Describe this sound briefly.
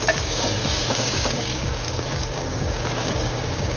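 Panko-breaded crappie fillets sizzling in shallow oil in a cast iron grill pan.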